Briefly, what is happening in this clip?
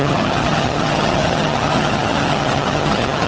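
Steady rush of falling water from a waterfall, a continuous even noise without breaks.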